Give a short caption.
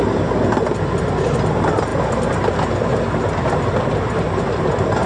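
Miniature railway train running along the track, heard from on board: a steady rumble and clatter of wheels on the rails, with occasional faint clicks.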